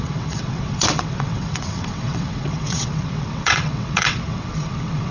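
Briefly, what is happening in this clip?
A few sharp taps and clicks from a screwdriver handle knocking on an altimeter's case during its friction test, where the instrument is tapped to free its mechanism.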